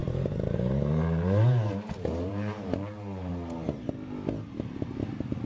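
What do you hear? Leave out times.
GasGas 300 Racing trials bike's two-stroke single-cylinder engine running at low revs with sharp throttle blips, the revs shooting up and falling back several times. Clattering knocks from the bike's chassis and tyres hitting the concrete block come through alongside.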